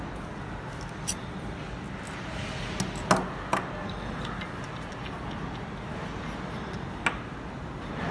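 A few sharp clicks and knocks of small metal tools and radiator-valve parts being handled and set down on a workbench, the loudest two close together about three seconds in, over steady background noise.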